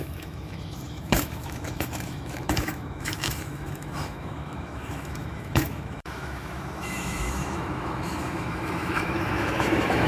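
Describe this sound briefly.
BMX bikes rolling on concrete.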